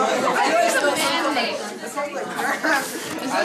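Indistinct chatter of several young people talking in a room.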